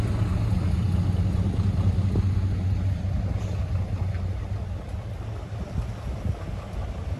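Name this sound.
truck engine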